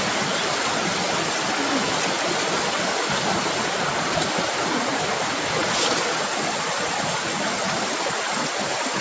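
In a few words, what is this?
stream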